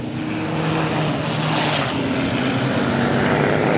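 Diesel engines of several racing trucks running hard in a close pack, a steady drone with a few held engine tones that grows slightly louder as the trucks come nearer.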